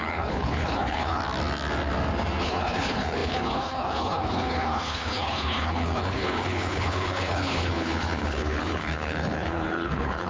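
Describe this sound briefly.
Engines of small single-seat dirt-track race buggies running hard, their pitch rising and falling as they accelerate and come off the throttle through the bends, over a steady low rumble.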